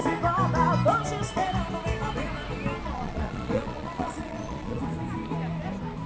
sao Paulo, Rua Gen. Cameira, shops and street vendors